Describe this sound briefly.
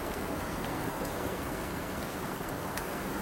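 Wet snow falling steadily, sounding like light rain, with a few faint ticks.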